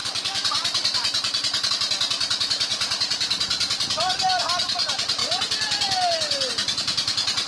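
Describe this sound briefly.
A tube-well pump's engine running with a rapid, even beat, over the constant rush of water gushing from the outlet pipe.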